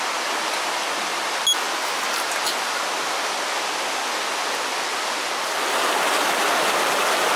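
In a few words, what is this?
river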